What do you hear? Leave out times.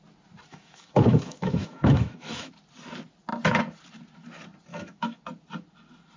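Irregular wooden knocks and thuds.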